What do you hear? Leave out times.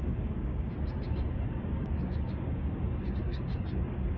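Steady low outdoor rumble.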